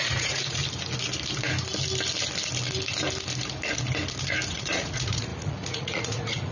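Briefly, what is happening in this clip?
Bay leaves and whole spices sizzling in hot oil in an aluminium pressure cooker while a metal slotted spoon stirs them, scraping and clicking against the pot's base and sides again and again.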